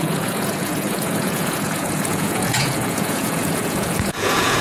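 Spiced curry sizzling and bubbling in a pan as it is cooked down, a steady hiss. A sharp click about three seconds in, a knock a little after four seconds, and a louder rush of noise just before the end.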